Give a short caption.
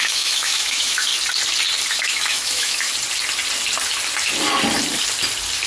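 Oil sizzling and crackling steadily in a frying pan as minced-meat kebabs shallow-fry.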